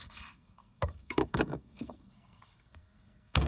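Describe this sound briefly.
Domestic turkeys gobbling in several short bursts, mixed with a run of sharp thunks from a large knife chopping meat on a wooden board.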